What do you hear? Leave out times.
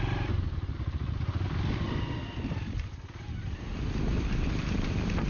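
Motorcycle engine running as the bike rides along a rough dirt track.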